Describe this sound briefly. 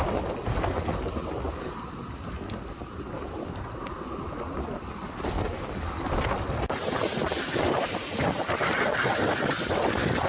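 Wind buffeting the microphone in gusts.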